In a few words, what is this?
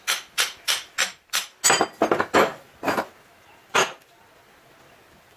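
hammer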